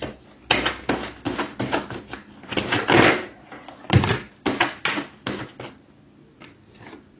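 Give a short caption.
Tarot cards being handled: a run of light clicks and rustles of card stock.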